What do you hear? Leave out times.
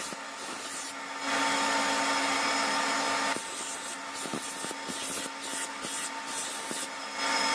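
Steel knife blade being ground on a motor-driven abrasive grinding wheel: the machine hums steadily while the blade rasps against the spinning wheel in strokes.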